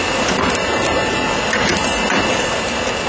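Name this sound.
knocking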